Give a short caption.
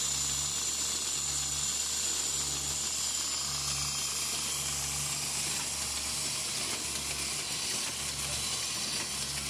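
F.L. Smithe AF automatic clasp envelope machine running at speed: a dense, loud mechanical clatter from its feeding and folding mechanisms, over a steady, regular low pulse.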